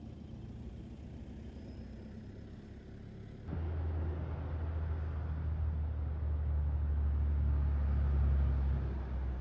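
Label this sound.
truck engine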